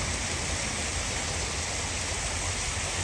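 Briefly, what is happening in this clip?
Steady splashing and rushing of a fountain's water falling into its stone basin, with a low rumble underneath.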